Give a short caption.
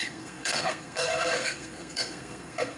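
A metal utensil stirring food in a cooking pot and knocking against its sides: about eight sharp, irregular clinks, some ringing briefly.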